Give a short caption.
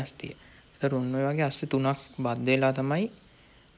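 A man talking in Sinhala, in short phrases with brief pauses, over a steady high-pitched tone in the background.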